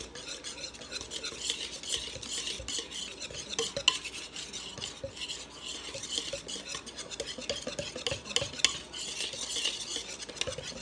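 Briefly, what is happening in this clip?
Wire whisk beating batter in a large mixing bowl.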